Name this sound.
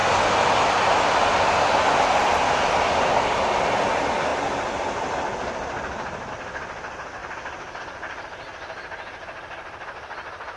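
train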